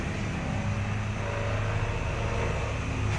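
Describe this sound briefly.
Steady low background rumble with a few faint clicks.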